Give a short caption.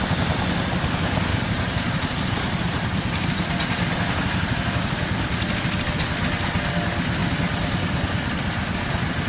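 Engine of a British Anzani Iron Horse two-wheeled walking tractor running steadily under load as it pulls a plough through the soil.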